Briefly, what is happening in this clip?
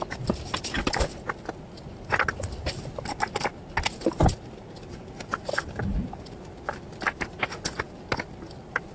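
Wooden jigsaw puzzle pieces clicking and tapping as they are picked up, shuffled and set down on a cork board: many light, irregular clicks with soft sliding between them.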